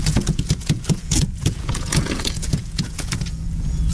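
Quick, irregular clicks, taps and rattles of a fluke being handled in a landing net against a plastic kayak deck, over a steady low hum.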